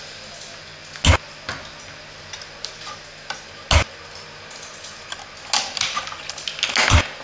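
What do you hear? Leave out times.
Scattered clicks and knocks from a homemade chain-reaction machine of wooden rulers, skewers and metal rods as its parts trip and move.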